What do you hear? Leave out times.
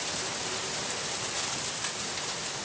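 Heavy rain pouring steadily in a thunderstorm.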